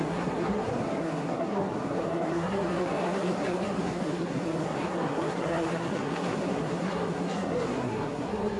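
San Francisco cable car running along its track: a steady rumble and rattle from the steel wheels on the rails and the moving cable in the slot beneath the street. A few sharp clicks come near the end.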